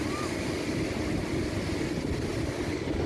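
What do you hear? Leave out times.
Sea surf washing onto a sandy beach, largely covered by wind buffeting the microphone.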